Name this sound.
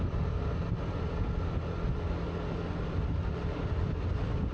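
motor scooter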